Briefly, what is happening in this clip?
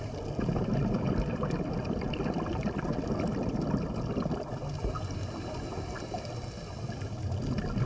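Underwater scuba-diving sound.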